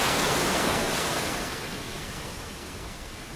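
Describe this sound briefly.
Surf breaking on a beach.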